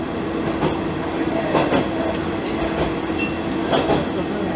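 Isumi Railway diesel railcar running along jointed track, its wheels clicking over the rail joints in quick pairs about every two seconds over a steady engine hum.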